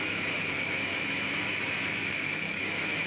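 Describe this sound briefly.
Metal lathe running with its chuck spinning, a steady high whine over the noise of the motor and gearing.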